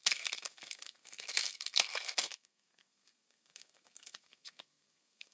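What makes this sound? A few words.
booster pack wrapper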